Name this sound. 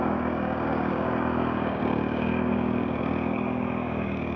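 lawn mower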